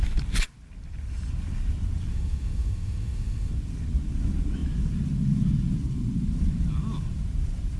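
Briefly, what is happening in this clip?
Steady low rumble of wind buffeting the body-worn camera's microphone.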